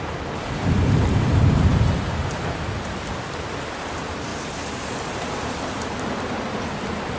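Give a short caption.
Mountain creek running over rocks and small cascades, a steady rush of water.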